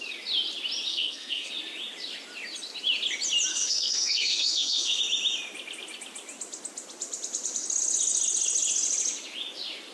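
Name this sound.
songbird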